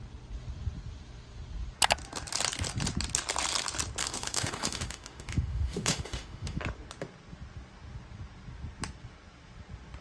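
Clear plastic crinkling for a few seconds as earbud-case packaging is handled. This is followed by scattered clicks and taps of plastic and silicone earbud cases being fitted together.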